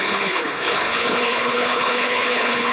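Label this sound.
blender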